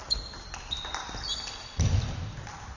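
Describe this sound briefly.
Table tennis rally in a sports hall: sharp clicks of the ball off bats and table, and short high squeaks of shoes on the hall floor. Two heavy thuds.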